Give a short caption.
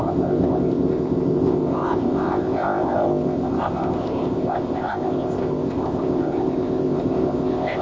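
Steady droning hum of a large Balinese kite's guangan, the bowed hummer strung above its top spar, its pitch wavering slowly as the wind changes.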